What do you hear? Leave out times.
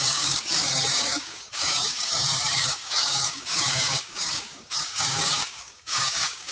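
Angle grinder cutting clay brick, a harsh high-pitched grinding that breaks off and starts again many times.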